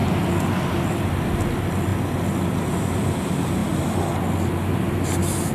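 Steady low engine hum, like a vehicle idling, with a few faint clicks near the end.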